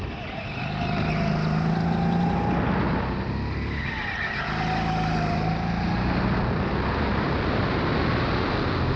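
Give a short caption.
Sodi RX8 rental go-kart's engine driven flat out, heard from onboard: its pitch climbs on the straights and drops off into the corners, several times over.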